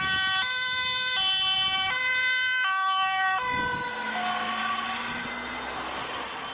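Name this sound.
siren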